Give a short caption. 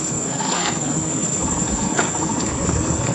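Steady high-pitched drone of insects, with a few faint short chirps and soft clicks now and then.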